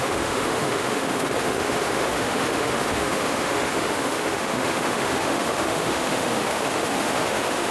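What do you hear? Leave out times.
Heavy rain pouring steadily, drumming on an umbrella held overhead and hissing on the paved road and the vegetation around.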